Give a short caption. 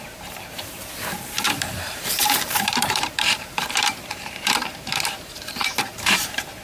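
Irregular clicks, taps and crinkling of a plastic bottle and bamboo sticks being handled and fitted together.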